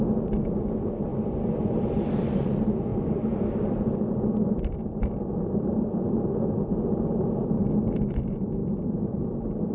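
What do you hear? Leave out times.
Motorcycle engine running at a steady cruise, heard from a camera on the bike over a low rush of wind and road noise.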